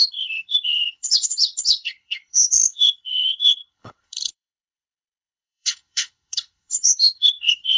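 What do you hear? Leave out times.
Male hill blue flycatcher singing.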